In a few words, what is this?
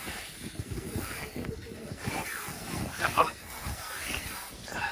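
wind noise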